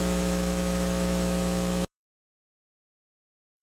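Steady electrical mains hum with a stack of overtones on the recording's soundtrack. It cuts off suddenly to dead silence about halfway through.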